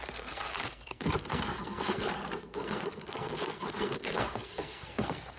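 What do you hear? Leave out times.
Plastic packaging of a 2022 Topps Chrome hobby box crinkling and tearing as the sealed box is unwrapped and opened, in irregular spells with sharp clicks and a couple of short pauses.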